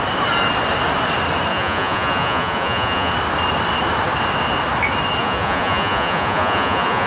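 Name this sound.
crossing signal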